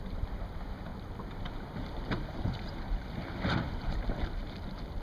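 Wind rumbling on the microphone, with a couple of short knocks or water slaps, the clearest a little past the middle.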